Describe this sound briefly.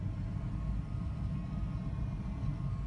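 Loud, steady rush of airflow around the ASK 21 glider's cockpit and canopy in a fast descent, with a faint high whistle that drifts slightly in pitch.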